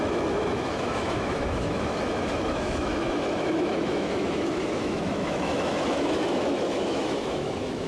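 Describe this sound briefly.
Freight train hauled by a Taurus electric locomotive approaching and passing at speed.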